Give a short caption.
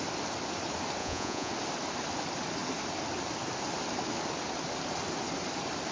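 Fast mountain river rushing over rocks.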